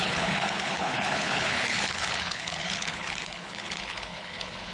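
OO gauge model freight train running past, its wheels clicking over the rail joints over a steady running noise. A diesel engine hum from the locomotive's DCC sound decoder is heard early on. The sound fades as the train moves away about three seconds in.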